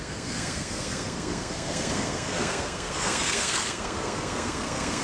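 Ocean surf breaking and washing over rocky ledges, with wind buffeting the microphone; a louder rush of white water comes about three seconds in.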